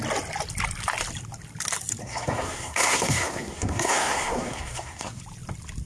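Sea water sloshing and splashing against a small outrigger boat's hull and float, with wind buffeting the microphone; the water noise swells a little about halfway through.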